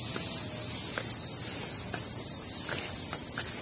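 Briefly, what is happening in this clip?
Steady, high-pitched insect chorus, with a few faint taps now and then.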